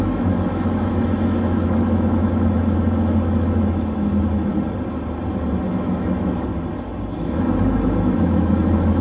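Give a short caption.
Diesel engine of a Nissan Diesel city bus with a Fuji Heavy Industries 7E body, heard from inside the passenger cabin while riding. It runs steadily.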